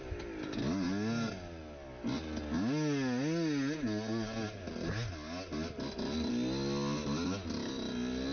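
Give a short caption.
Husqvarna WR 125 two-stroke enduro bike engine being ridden hard, its pitch rising and falling again and again with the throttle.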